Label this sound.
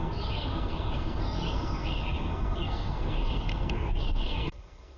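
wild turkey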